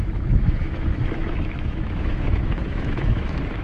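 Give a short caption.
Wind buffeting the microphone of a GoPro carried on a moving bicycle: a steady rumbling rush, with a few faint clicks over it.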